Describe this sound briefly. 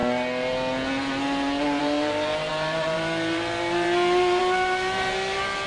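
Naturally aspirated Ford-Cosworth GAA V6 of a Ford Capri RS 3100 touring car at full racing speed, heard from inside the cockpit.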